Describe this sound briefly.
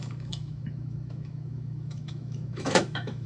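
Objects being handled on a table: a few scattered rustles and light knocks.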